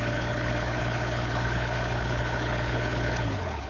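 A Thermo King trailer refrigeration unit's diesel engine running steadily, close up. About three and a half seconds in, its pitch falls and it winds down.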